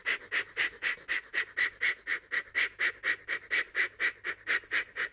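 Steam engine puffing along: a steady rhythm of short breathy chuffs, about four a second.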